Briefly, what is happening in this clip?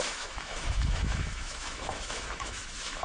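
Footsteps crunching and brush and branches swishing and snapping as a hiker pushes through undergrowth to get around a fallen-tree blowdown.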